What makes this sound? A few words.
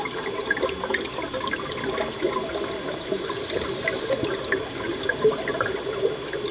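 scuba bubbles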